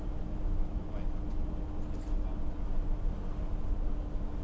Le Trait, France - Bus transportation
A bus transportation from Caudebec to Le Trait.